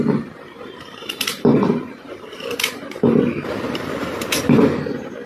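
A knife slicing a peeled raw taro root (arbi), held in the hand, into small rounds: about half a dozen short cuts at uneven intervals, some in quick pairs.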